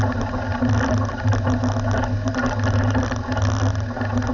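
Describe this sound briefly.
Four-wheel-drive vehicle's engine running steadily at low speed with a constant drone, under continual rattles and clicks as it jolts over a rough, stony gravel track.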